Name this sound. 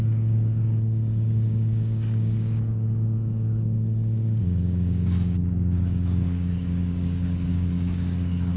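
drone music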